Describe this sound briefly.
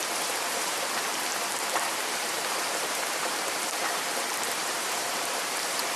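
Steady rain falling, an even unbroken hiss of drops.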